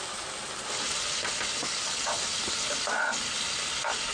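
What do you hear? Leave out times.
Vegetables frying in a pan.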